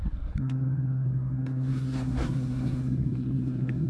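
A steady low hum of several held tones starts abruptly about half a second in and holds unchanged, with a few faint clicks.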